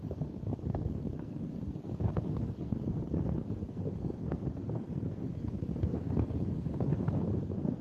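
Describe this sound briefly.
Wind buffeting a phone microphone held out of a moving car's window, with tyre and road noise underneath: a loud, gusty rumble that comes and goes.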